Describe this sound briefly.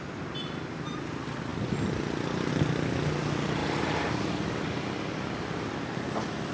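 Road traffic of small motorcycles and scooters passing close by, engines running and swelling as each one goes past.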